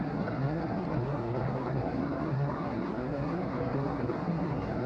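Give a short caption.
Boeing 377 Stratocruiser's Pratt & Whitney R-4360 Wasp Major radial piston engines running steadily on the ground, a loud even noise, as the engines are started and warmed up.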